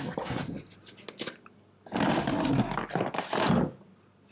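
Rummaging in a kitchen wall cupboard: items being moved and knocked about, with rustling and clattering in two spells, the second louder.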